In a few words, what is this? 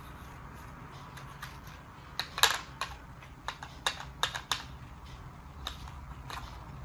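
toy pieces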